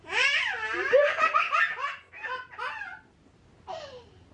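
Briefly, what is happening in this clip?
A baby laughing in several high-pitched bursts.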